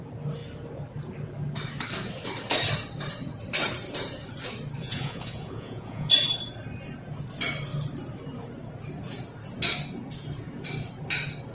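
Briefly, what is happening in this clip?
Knife and fork clinking and scraping on a plate while sawing at a tough steak, in irregular clicks.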